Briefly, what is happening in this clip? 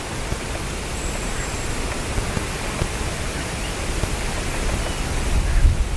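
Wind buffeting an outdoor camera microphone: a loud, steady rushing hiss with gusty low rumble.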